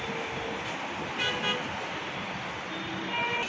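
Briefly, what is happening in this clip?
City traffic: a steady hum of vehicles with frequent car horns honking at varied pitches.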